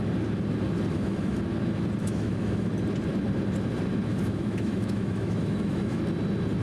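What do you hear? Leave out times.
Cabin noise of a Boeing 767-300 airliner taxiing: a steady low rumble of the engines at idle and the airframe rolling, with a faint steady high whine and a few faint clicks.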